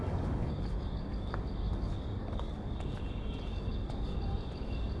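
Crickets chirping in a steady, high-pitched trill, over a low background rumble.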